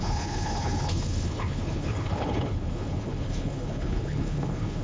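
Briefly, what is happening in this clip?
Nissan Diesel FE6E 6.9-litre diesel engine of a KC-RM bus running in city traffic, heard inside the cabin.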